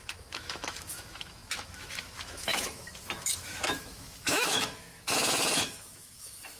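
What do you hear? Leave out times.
Hand tools and sockets clinking and an air hose being coupled.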